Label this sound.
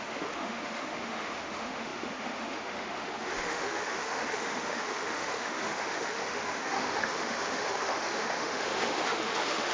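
stream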